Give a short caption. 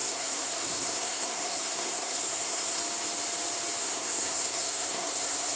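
Canister vacuum cleaner running steadily, a continuous motor and airflow noise.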